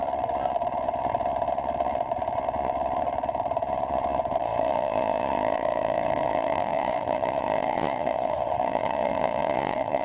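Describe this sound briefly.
Yamaha YZ450F dirt bike's four-stroke single-cylinder engine running steadily under way, heard through a GoPro camera.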